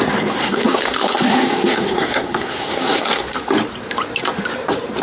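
Liquid sloshing and splashing in a plastic bucket as a wooden stir stick is worked through it, with irregular drips and splashes that get quieter near the end.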